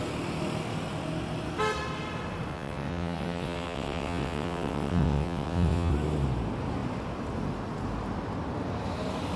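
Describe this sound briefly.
City street traffic, with motor vehicles passing steadily.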